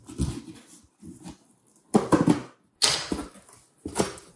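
A cardboard shipping box being opened: a knife slitting the packing tape, then the flaps pulled back and crumpled kraft packing paper rustling, heard as a run of short, irregular scrapes and crackles.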